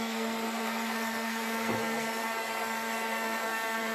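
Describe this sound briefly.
Ryobi random-orbit palm sander running steadily on a steel double-bit axe head, sanding the blue paint off. A constant motor hum that holds one pitch throughout.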